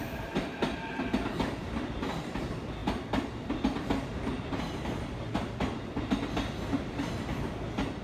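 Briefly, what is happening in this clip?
Electric commuter train running along a track in a station, its wheels clicking over the rail joints.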